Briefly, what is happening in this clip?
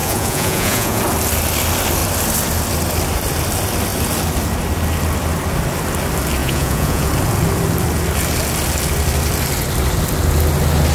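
Water spraying from a garden hose onto leafy plants: a steady hissing spatter with a low rumble underneath.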